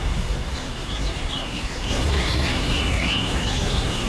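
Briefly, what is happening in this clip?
Outdoor country ambience: small birds chirping in short calls over a steady low background noise.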